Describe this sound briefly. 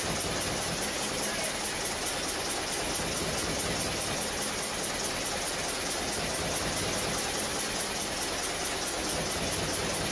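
Old four-cylinder stationary engine with a large flywheel, running steadily with an even beat.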